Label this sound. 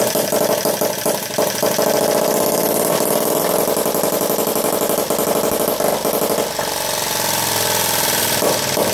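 model engine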